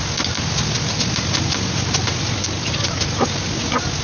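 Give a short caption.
TIG (argon) welding on a motorcycle exhaust header pipe: a low steady hum from the welder under the arc's hiss, broken by many sharp, irregular clicks and crackles.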